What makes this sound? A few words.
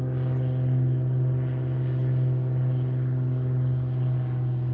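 motor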